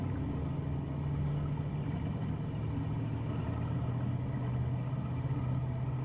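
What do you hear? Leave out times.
Silverton motor yacht under way: a steady engine drone under water rushing and splashing along the hull.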